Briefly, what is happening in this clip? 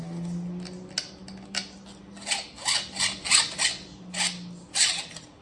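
3D-printed plastic parts of a filament winder handled and fitted together by hand: sharp clicks and knocks of plastic on plastic and on the table, with short rubbing scrapes.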